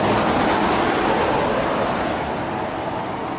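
Jet engines of a Jin Air airliner on landing approach passing low overhead: a loud rushing roar, loudest about half a second in, that then fades as the plane moves away, its higher hiss dying out first.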